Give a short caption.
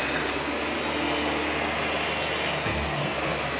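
Upright bagless vacuum cleaner running steadily while it is pushed over carpet.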